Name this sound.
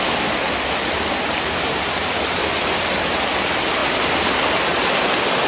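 creek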